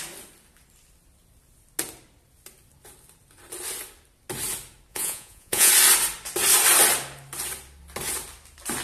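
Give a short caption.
Tile mortar being hand-mixed in a plastic bucket.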